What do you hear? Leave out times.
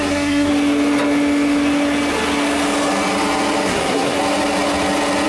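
Vacuum motor running steadily: a constant hum over rushing air.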